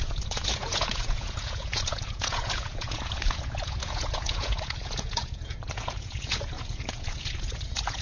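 Hands and bare feet squelching and splashing in shallow muddy water, with irregular small splashes and drips, over a steady low rumble.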